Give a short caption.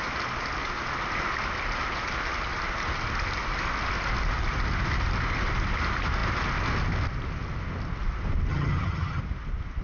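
Steady hiss of heavy rain during a storm.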